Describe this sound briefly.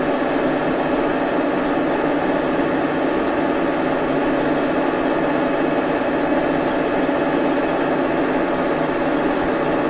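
Old Brown & Sharpe milling machine running at 360 RPM with a boring bar taking a light finish pass in a large bore: a steady machine hum with several steady tones and no change in speed.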